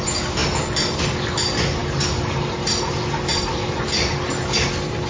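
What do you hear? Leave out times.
Aquarium water and equipment.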